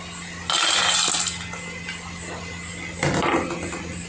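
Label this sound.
metal bowl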